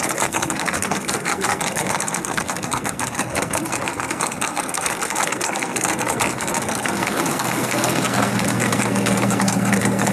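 Hooves of several shod gaited horses clattering on a paved road in a fast, dense patter. About seven and a half seconds in, a low steady hum of a car engine joins them as a vehicle draws alongside.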